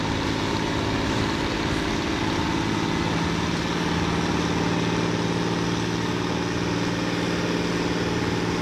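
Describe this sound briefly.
Deutz tractor's air-cooled diesel engine running steadily under heavy load as it drags a weight-transfer sled at low speed, holding an even pitch throughout.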